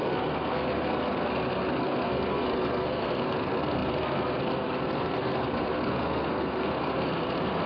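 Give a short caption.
Ride noise of a New Flyer D40LFR transit bus with a Cummins ISL diesel engine and Allison B400R six-speed automatic: steady engine and road noise.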